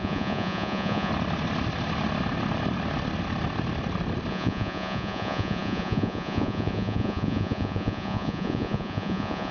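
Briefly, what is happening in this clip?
Lisunov Li-2's two nine-cylinder, air-cooled ASh-62IR radial engines running steadily on the ground, both propellers turning.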